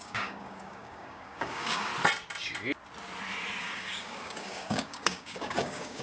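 Metal clinks and knocks, with a stretch of scraping, as a heavy truck wheel and tire is handled and worked back onto the hub and wheel studs. The loudest clink comes a little over two seconds in, and a few lighter ones come near the end.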